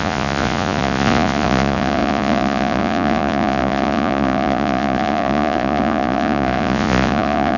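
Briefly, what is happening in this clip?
Off-road vehicle's engine running loud and steady while under way on a trail, its pitch stepping up and down a little with the throttle.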